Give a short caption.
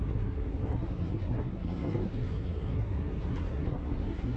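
MEMU electric train running along the track, heard from an open coach doorway: a steady rumble of wheels on rails with clicks at the rail joints.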